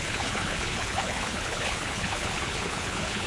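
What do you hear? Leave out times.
Steady rush of running garden water, even and unbroken.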